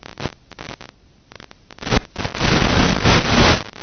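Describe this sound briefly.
Static from an analog FPV video receiver's audio channel with no microphone feeding it.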